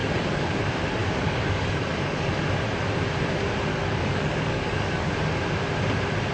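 Steady cabin noise inside an Airbus A320 cockpit while taxiing: a constant low hum with an even rush over it that does not change.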